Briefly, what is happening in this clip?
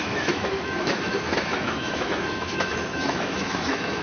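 Freight train cars rolling steadily past, their wheels clattering and clicking over the rails over a steady high tone.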